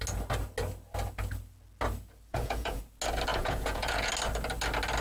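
Light plastic clicks and rattles from a toy container ship's crane being worked by hand: the crane arm swings out and its grab lowers a plastic container off the deck. The clicks come in an uneven run, thickest about halfway through.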